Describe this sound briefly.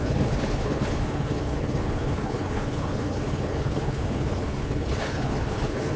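Construction machinery engine running at a steady speed: a low, even drone with a few faint knocks over it.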